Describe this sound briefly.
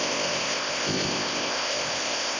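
Small quadcopter drone hovering.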